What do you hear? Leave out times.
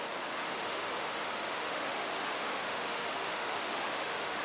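Seasonal monsoon waterfall rushing in a steady hiss that slowly grows louder.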